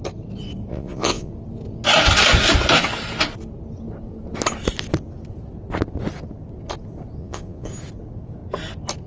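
Metal tools clinking and scraping against a small chainsaw's housing as its bolts are worked loose, in scattered sharp clicks. About one and a half seconds in comes a longer, louder rattle of metal on metal.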